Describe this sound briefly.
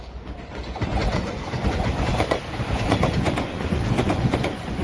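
Shiokaze limited express, a five-car electric train, passing close by.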